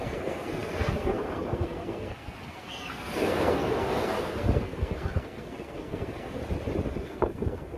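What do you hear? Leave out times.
Ocean surf breaking and washing over the shallows, with wind buffeting the microphone.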